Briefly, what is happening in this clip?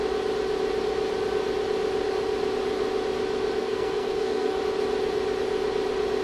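Steady hum of a 2500-watt ZVS induction heater under heavy load, its 10-inch pancake work coil heating a thin galvanized iron sheet while drawing about 50 amps. It holds one steady pitch, with fainter higher tones over it.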